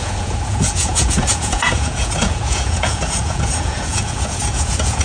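A cloth rubbing over a metal clock case as it is wiped clean, faint, with a few light clicks and taps; the sharpest tap comes a little under two seconds in.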